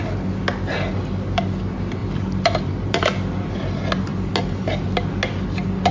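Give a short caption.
A metal spoon tapping and scraping against a plastic container while guacamole is scraped out into a ceramic dish. About a dozen sharp, irregular clicks over a steady low hum.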